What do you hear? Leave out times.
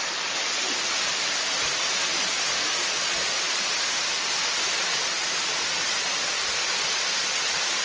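Waterfall plunging into a pool below, a steady, unbroken rushing hiss.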